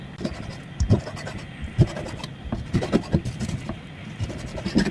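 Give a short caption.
Chef's knife slicing thawed raw chicken breast and thigh on a plastic cutting board: faint, irregular knocks of the blade meeting the board, with light scraping.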